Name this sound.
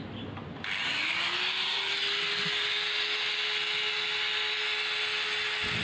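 angle grinder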